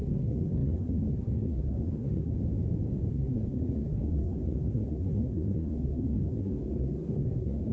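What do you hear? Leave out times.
Steady, muffled white noise, filtered so that nearly all of it sits low and the top end is cut away, heard as an even, deep hush that does not change.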